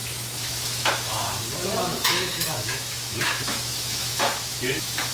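Food sizzling in a pan, with a string of sharp clinks of tableware and a steady low hum underneath.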